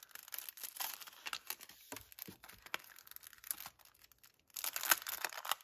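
Thin plastic packaging crinkling as a small wrapped pack is handled and opened, in irregular crackles that grow louder in the last couple of seconds.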